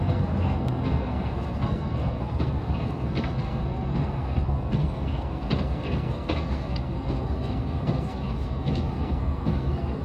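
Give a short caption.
KiHa 187 series diesel railcar running at speed, heard from inside the passenger cabin: the diesel engine runs steadily while the wheels click rhythmically over rail joints.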